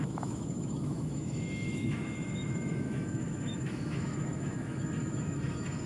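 Insects trilling steadily in a high, rapid pulse over a low background rumble, with a few faint short chirps.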